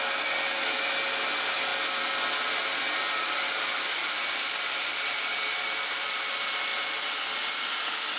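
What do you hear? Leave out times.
Dyson DC07 upright vacuum cleaner running steadily with a high whine, vacuuming cat litter off a carpet, with its post-motor HEPA filter removed.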